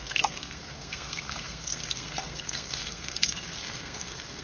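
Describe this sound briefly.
Water trickling and splashing as cut fish pieces are washed by hand in a steel colander, with irregular wet clicks and squishes of fingers rubbing the fish.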